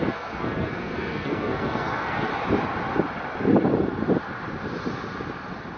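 Embraer 190 airliner's twin turbofan engines running at low taxi power as the jet rolls past, a steady jet hiss. Gusts of wind buffet the microphone, strongest about three and a half seconds in.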